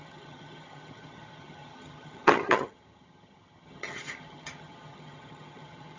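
Metal clinking and knocking as a bent brass rod and hand tools are handled against a copper model boat on the workbench: two sharp clanks about two seconds in, then a few lighter clinks.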